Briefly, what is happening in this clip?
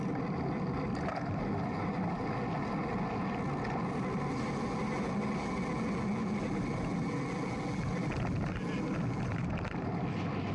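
Steady wind and road rumble picked up by a camera mounted on a racing bicycle's handlebars, riding in a pack at about 20 to 24 mph.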